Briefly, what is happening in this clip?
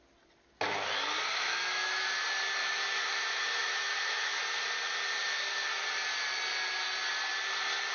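A few knocks.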